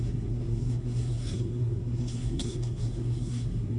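Soft scratchy rubbing of a wooden crochet hook pulling yarn through single crochet stitches, in several short strokes, over a steady low hum.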